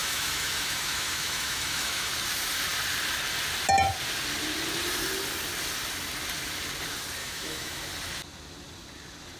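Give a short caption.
Marinated chicken pieces dropped into hot butter and oil in a nonstick wok, starting to sizzle loudly all at once and slowly dying down.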